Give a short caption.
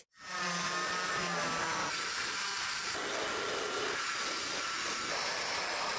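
A few short, sticky scraping strokes of a spatula spreading thick black filler putty.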